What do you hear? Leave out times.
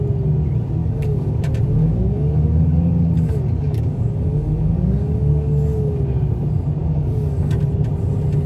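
Wheel loader's diesel engine running steadily as the machine drives.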